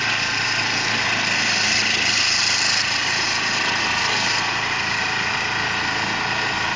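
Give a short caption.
Carlton SP4012 stump grinder's engine running steadily while its cutter wheel grinds into a stump.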